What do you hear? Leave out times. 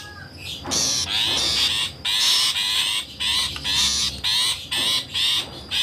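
Long-tailed shrike (pentet) calling: a fast, unbroken series of short, harsh, scolding calls.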